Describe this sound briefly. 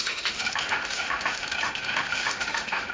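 Dozens of marbles rolling down carved wooden zigzag and wave marble-run slopes, clacking against the wood and against each other in a dense, ringing clatter.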